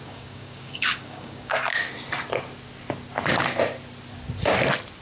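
Water bottle handled after a drink: a string of short clicks and knocks, the loudest about halfway through and another about a second before the end.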